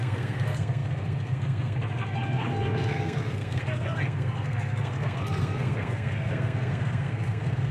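Engines of several front-wheel-drive stock cars running together in a bump-and-run race, a loud steady low drone, with faint indistinct voices over it.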